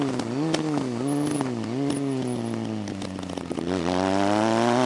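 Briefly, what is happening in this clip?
Motorcycle engine pulling hard uphill.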